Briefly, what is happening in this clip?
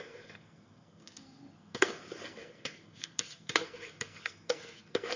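A kitchen utensil knocking and scraping in a glazed bowl as its contents are mixed: clusters of irregular clinks and taps with a few short pauses.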